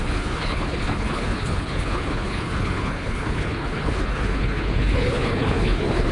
Walking in the small streets, Traffic Sound, Binaural recordings, Zoom H4n+ Soundman OKM II
Taipei City, Taiwan, 21 January